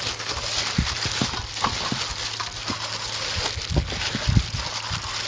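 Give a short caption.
Plastic-gloved hands rubbing marinade into whole raw chickens in a steel basin: a wet squelching and plastic crinkling with scattered soft knocks, over a steady low hum.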